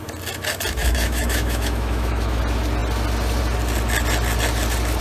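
Aluminium part rubbed lightly over 180-grit sandpaper to deburr its edges: a scratchy rasp, stroke after stroke. About a second in, a steady low machine hum starts and keeps running underneath.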